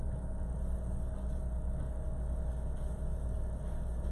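Steady low hum with a faint higher tone above it, unchanging throughout; no speech.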